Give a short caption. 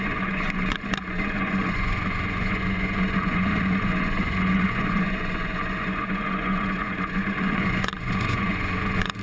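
KTM trail bike's engine running under load, heard close from a camera mounted on the bike, its pitch shifting as the throttle opens and closes.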